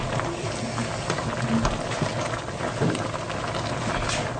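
Pork and pig ears simmering in a steaming pot while a wooden spatula stirs them: a steady bubbling hiss with scattered small clicks and scrapes of the spatula against the pot.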